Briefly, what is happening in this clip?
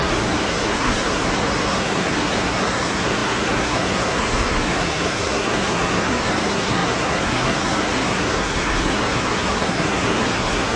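Small mountain waterfall cascading over boulders into a shallow creek: a steady, unbroken rush of water.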